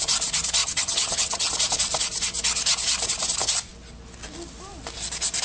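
Sandpaper rubbed by hand in rapid back-and-forth strokes over a rusty steel hatchet head, taking off layers of rust. The scrubbing stops about three and a half seconds in and starts again near the end.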